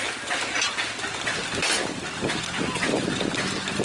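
Peerless steam traction engine running, its exhaust steam chuffing out the smokestack about twice a second. A steady low hum comes in about two and a half seconds in, with the puffs coming closer together.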